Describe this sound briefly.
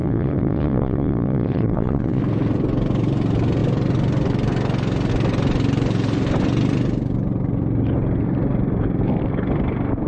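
Small boat's motor running steadily at speed through choppy sea, with water and spray rushing against the hull.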